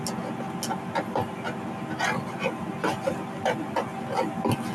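Fingers handling and picking at the taped flaps of a cardboard shipping box: scattered light clicks and taps, with two sharper knocks, one about one and a half seconds in and one near the end.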